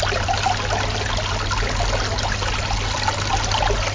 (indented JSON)
{
  "title": "cologne, altstadt, an groß st. martin, brunnen",
  "date": "2008-09-24 09:06:00",
  "description": "kleiner, alter brunnen im kirchhof, ruhiger moment im touristischen treiben derkölner altstadt\nsoundmap nrw: social ambiences, art places and topographic field recordings",
  "latitude": "50.94",
  "longitude": "6.96",
  "altitude": "56",
  "timezone": "Europe/Berlin"
}